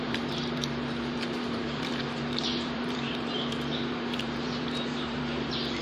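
A steady low hum and hiss, with short high chirps and faint clicks scattered through it.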